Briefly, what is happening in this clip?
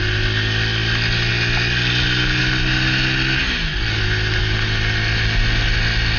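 Orcal Astor 125 motorcycle's 125 cc engine on the move.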